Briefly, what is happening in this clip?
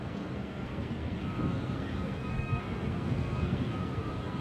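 Heavy construction machinery running steadily with a diesel drone.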